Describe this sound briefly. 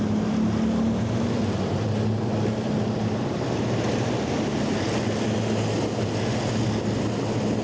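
Boat engines running through rough inlet water, with waves washing and wind buffeting the microphone.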